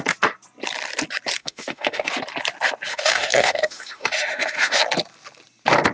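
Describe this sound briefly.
Foil trading-card packs rustling and crinkling as they are handled and pulled out of a cardboard hobby box, with scattered clicks and taps.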